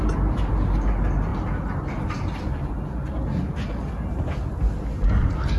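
Low, steady rumbling background noise with a single short thump a little over four and a half seconds in.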